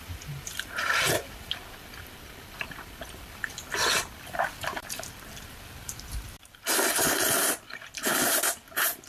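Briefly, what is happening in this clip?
Close-miked mukbang eating sounds: chewing, sipping broth and slurping spicy instant ramyeon noodles.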